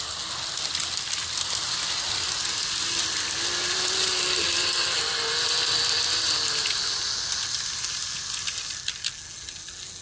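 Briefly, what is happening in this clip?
Model electric train running along sectional track: a faint, steady high hiss of wheels and motor peppered with small clicks.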